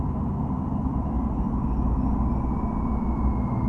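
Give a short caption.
Car driving, heard from inside the cabin through a dashcam's built-in microphone: a steady rumble of engine and road noise.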